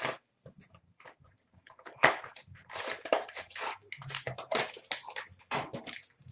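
Hands handling sealed cardboard hockey card boxes and crinkling their packaging: a few clicks, then rustling, crinkling and scraping from about two seconds in.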